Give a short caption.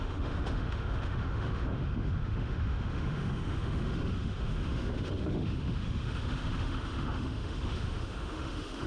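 Wind buffeting the microphone over a steady low rumble of movement along a dirt trail, with scattered knocks.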